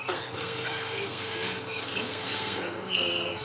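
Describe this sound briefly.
Built-in electric oven door being pulled open.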